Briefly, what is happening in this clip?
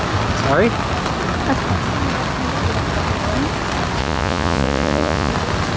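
Heavy rain falling in a steady hiss on umbrellas and wet pavement, with faint voices now and then.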